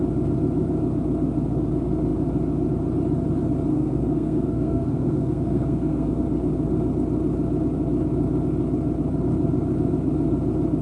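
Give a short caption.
Steady low rumble with a faint constant hum, unchanging throughout, with no calls, splashes or other distinct sounds.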